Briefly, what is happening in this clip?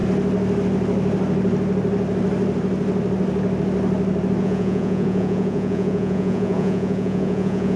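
River cruise boat's engine running steadily, heard on board: an unchanging low hum over a rushing wash.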